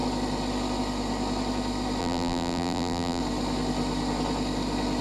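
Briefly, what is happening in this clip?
Bench grinder running with a steady hum.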